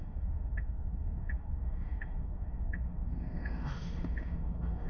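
Tesla's turn-signal indicator ticking evenly, about once every three-quarters of a second, over a steady low cabin hum.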